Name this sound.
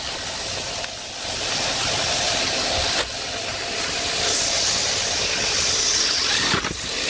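drill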